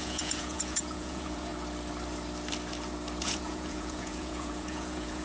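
Aquarium filter running: a steady trickle of water with a faint constant hum. A quick cluster of four sharp clicks about half a second in, and two fainter ticks a couple of seconds later.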